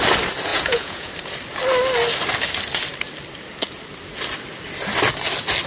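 Footsteps crunching through dry fallen leaves and forest litter, in uneven crackling steps that are louder at the start and again near the end.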